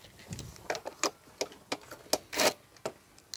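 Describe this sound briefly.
Small clicks and scrapes of a Honda Super Dream's metal fuel-tank cap being worked loose and lifted off the tank.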